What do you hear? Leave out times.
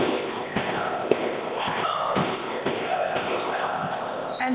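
Voices calling and chattering in a large echoing hall, with scattered knocks and clacks from play on the rink floor.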